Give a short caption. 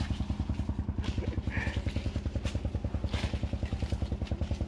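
A small engine running steadily at an even, fast putter throughout. Scattered sharp clicks and knocks sound over it.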